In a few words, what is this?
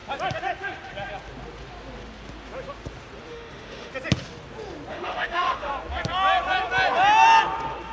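football players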